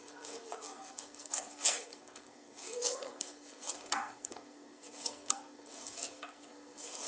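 Kitchen knife shredding a hand-held head of cabbage into thin strips, a string of short slicing strokes, about one or two a second.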